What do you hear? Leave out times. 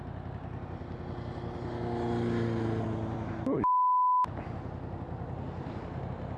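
Motorcycle riding at speed: wind noise and a 2018 Yamaha MT-10's crossplane inline-four running.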